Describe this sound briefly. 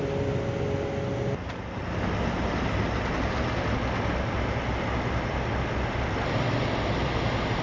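Steady rumble of idling heavy diesel trucks.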